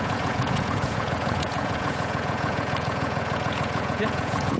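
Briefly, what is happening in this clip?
A tub of water and live roach tipped into a pond.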